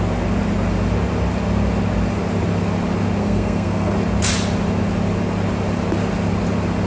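A steady low hum with a few even pitched lines beneath it, and a single short sharp click about four and a half seconds in.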